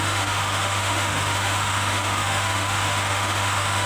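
Steady hiss with a low hum underneath, unchanging and with no voice.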